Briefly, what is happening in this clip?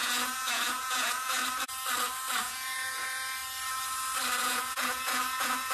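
Small hand-held rotary tool running at speed, its fine bit engraving into an oak board, a high buzzing whine. The pitch wavers up and down in short spells as the bit bites into the wood and eases off.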